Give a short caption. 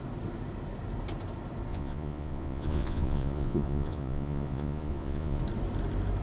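A car driving, heard from inside the cabin: a low engine drone over tyre and road noise.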